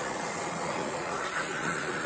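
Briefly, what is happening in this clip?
Cutting torch running with a steady loud hiss as it burns through a rusted truck-bed mounting bolt, seized because its captive nut broke loose from its weld.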